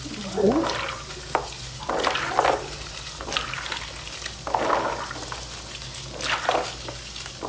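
Wet squishing and rustling of soaked açaí berries being squeezed and rubbed together by hand in a plastic basin of water, working the pulp loose from the seeds. It comes in short bursts every second or so.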